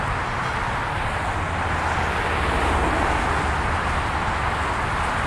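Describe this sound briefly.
Steady freeway traffic passing close by: a continuous hiss of tyre noise.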